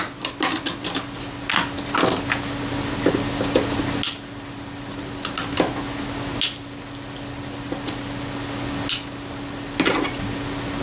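Small metal tools clicking and tapping against the tiny steel and brass parts of a Retina IIa's dismantled leaf shutter: sharp, irregular clicks as parts are picked at and lifted out.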